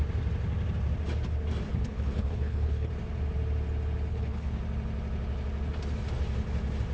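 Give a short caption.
Takeuchi TB045 mini excavator's diesel engine running steadily at idle, with a few faint clicks over it.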